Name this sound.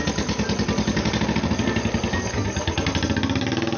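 motorcycle engine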